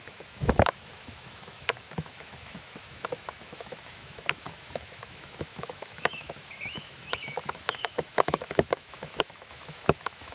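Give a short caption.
Heavy downpour on a flooded gravel driveway: steady rain with many close, sharp drop splashes, and rainwater running down a shallow channel.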